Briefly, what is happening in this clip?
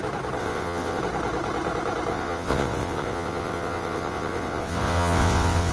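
Austin 7's four-cylinder side-valve engine running on three cylinders, with one cylinder not firing.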